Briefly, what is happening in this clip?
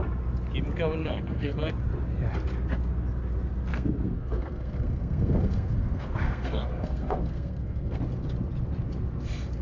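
Steady low hum of the sportfishing boat's engine running, with other people's voices heard now and then over it.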